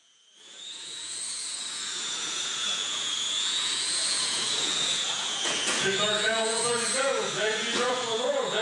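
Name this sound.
RC car motor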